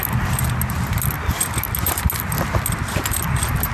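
Keys jingling in irregular small clicks as they are carried while walking, over a low steady rumble of wind on the microphone.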